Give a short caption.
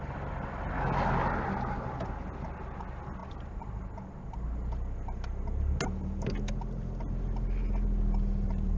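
Car driving along, a steady low road and engine rumble.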